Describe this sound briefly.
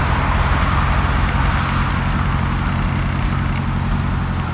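Massey Ferguson 35 tractor engine running steadily as the tractor pushes snow with its front blade, with a few brief sharp sounds along the way.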